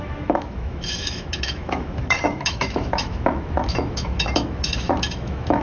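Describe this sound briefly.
Dishes, glasses and cutlery clinking at a meal table: many light, irregular clinks of tableware being handled.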